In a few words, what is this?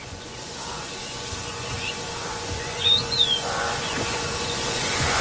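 bird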